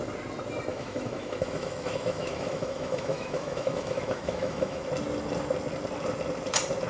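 Lidded pot on the stove simmering, a steady bubbling hiss, with a single sharp click about six and a half seconds in.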